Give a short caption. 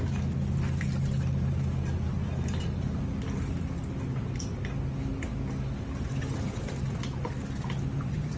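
Canaries bathing in a shallow stone birdbath.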